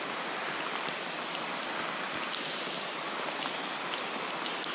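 Heavy rain falling on a stream's surface: a steady hiss with scattered sharp ticks.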